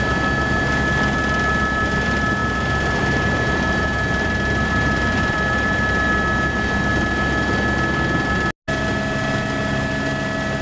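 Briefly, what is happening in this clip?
Helicopter engine and rotor running steadily, heard from inside the cabin.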